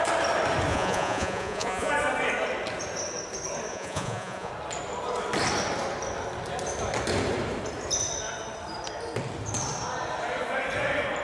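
Futsal ball being kicked and bouncing on a hard sports-hall floor, with short high squeaks of players' shoes and players' shouts, all echoing in a large hall.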